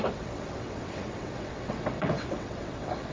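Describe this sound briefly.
Scattered light clicks and knocks of power cables and plastic connectors being handled and plugged in on a GPU mining rig, about five in all.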